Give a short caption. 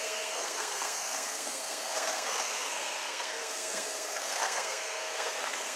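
Shark Duo Slim upright vacuum cleaner running steadily while vacuuming a tiled floor: a constant motor rush with a steady whine on top, and brief clicks now and then.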